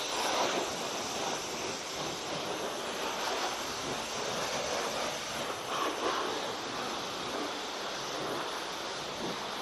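High-pressure washer lance at a self-service car wash spraying water onto a car's bodywork: a steady spray of water.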